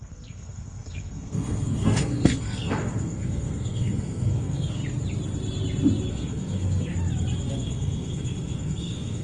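Small birds chirping in short, falling calls over a steady high-pitched whine and low background noise, with two sharp clicks about two to two and a half seconds in.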